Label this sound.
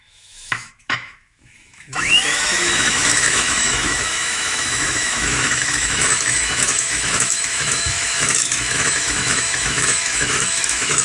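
hand mixer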